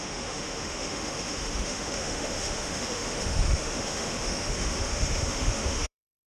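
Stream water running over rocks, a steady rushing hiss, with a few low thumps about three seconds in. The sound cuts off abruptly near the end.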